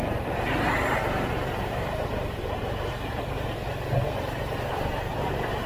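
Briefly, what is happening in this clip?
A road vehicle's engine running steadily while driving along a city street.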